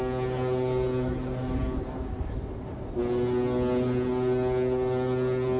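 Ship's horn sounding a long, deep blast that fades out about two seconds in, then a second long blast starting about three seconds in and held.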